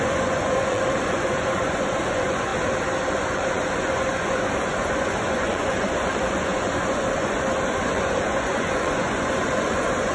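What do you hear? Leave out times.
Bank of Belanger car wash dryer blowers running, a loud steady rush of air with a steady mid-pitched tone through it.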